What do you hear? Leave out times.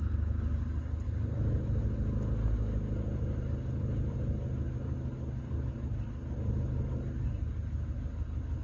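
Vehicle engine running steadily at low revs, a low rumble.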